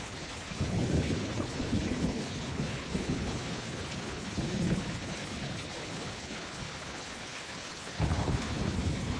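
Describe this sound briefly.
Steady rain with three deep rolls of thunder.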